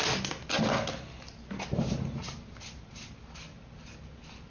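Foil booster-pack wrapper crinkling as it is torn open, with a few sharp crackles in the first second or two. Then faint rustling of trading cards being handled.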